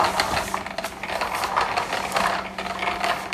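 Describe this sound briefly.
Plastic toy tractor pushed along a wooden floor, its wheels and parts giving a quick, uneven clicking and rattling.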